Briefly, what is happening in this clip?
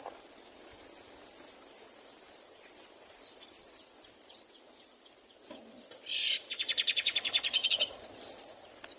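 Common myna nestlings and parent calling at the nest.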